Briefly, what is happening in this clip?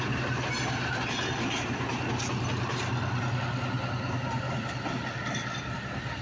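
A Pakistan Railways ZCU-20 diesel-electric locomotive running light passes beneath and pulls away.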